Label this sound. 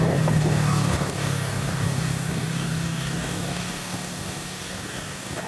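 motorcycle engine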